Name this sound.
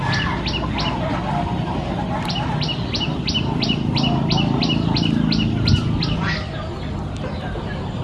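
bird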